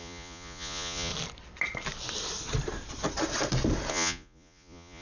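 Unpacking noise: a styrofoam packing insert and the cardboard box scraping and rustling as they are handled, with small clicks and two low knocks. The noise stops a little past halfway.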